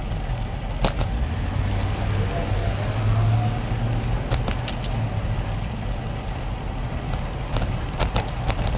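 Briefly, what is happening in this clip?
Wind rushing over the camera microphone and the Cervélo Caledonia road bike's tyres rolling on asphalt at a steady cruise, with scattered sharp clicks from bumps in the road.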